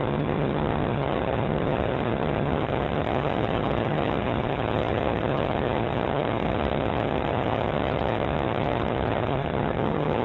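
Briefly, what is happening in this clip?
Aircraft in flight heard through its onboard camera: a loud, steady rush of wind and propeller noise, with a faint motor tone drifting slightly up and down in pitch.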